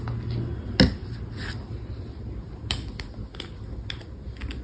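Near-quiet room with a handful of faint, scattered clicks and ticks; the sharpest comes about a second in.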